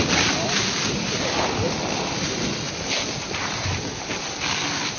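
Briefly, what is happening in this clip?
Fire hose nozzle spraying firefighting foam onto burning tyres, a steady rushing hiss.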